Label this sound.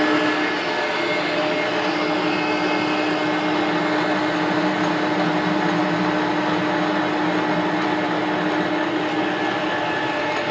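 metal lathe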